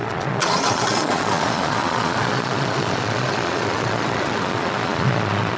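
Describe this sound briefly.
A car engine running over steady street noise.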